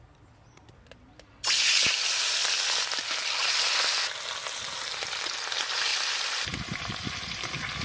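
Rohu fish steaks frying in hot mustard oil in a wok: a loud sizzle starts suddenly about two seconds in as the fish goes into the oil, then holds as a steady hiss. About seven seconds in the sizzle turns rougher, with low irregular spitting and crackling.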